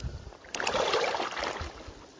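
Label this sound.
wading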